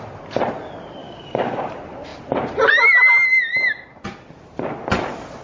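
A firework fizzing in short spurts after its fuse is lit, then a rocket firework launching with a sharp burst of noise near the end. A brief high wavering squeal is heard about three seconds in.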